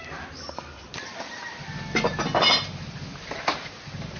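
Metal spoon clinking against metal cookware, a handful of scattered clinks, the loudest in a quick cluster a little past two seconds in.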